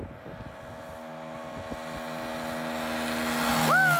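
Yamaha Badger 80cc ATV's single-cylinder four-stroke engine held at full throttle in top gear, growing steadily louder as it approaches, then dropping in pitch as it passes close by near the end.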